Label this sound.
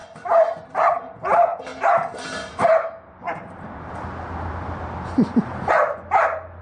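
dog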